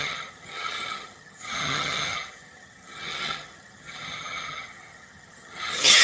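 A man breathing heavily through his nose close to the microphone, in rhythmic noisy breaths about every one to two seconds, with a sharper intake near the end.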